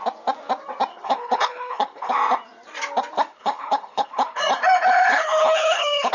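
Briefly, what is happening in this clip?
Domestic hen on her nest, clucking over and over in short calls.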